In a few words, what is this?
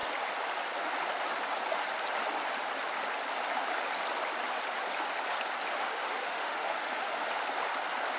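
stream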